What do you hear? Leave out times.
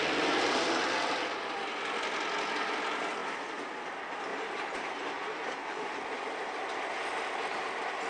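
Canadian National GP-series ('Geep') diesel locomotives and covered hopper cars rolling slowly past, with the engines running and steel wheels on the rails.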